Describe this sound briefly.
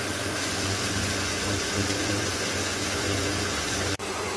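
Paneer cubes frying in hot oil in a non-stick wok, a steady sizzle with a steady hum underneath.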